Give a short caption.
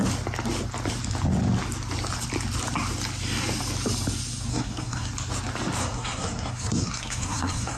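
A Samoyed licking an empty plate clean: irregular wet licks and slurps.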